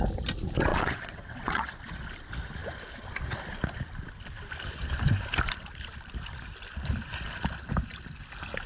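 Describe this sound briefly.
Water sloshing and gurgling around a boat, with irregular knocks and thumps.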